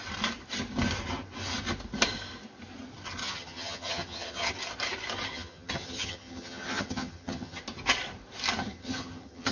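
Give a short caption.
Metal tongs scraping and stirring against the bottom of a stainless steel skillet in a quick, irregular run of rasping strokes, loosening the browned bits stuck to the pan into the added liquid.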